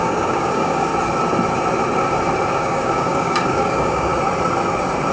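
Blowtorch burning with a steady hiss, its flame heating the hot bulb of a 1940 Lanz Bulldog's single-cylinder hot-bulb engine: the preheat needed before a hot-bulb engine can be started. A single sharp click comes a little past halfway.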